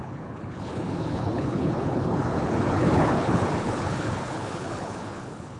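A small ocean wave breaks and washes up a sandy beach. The surf swells about a second in, peaks midway, and fades near the end.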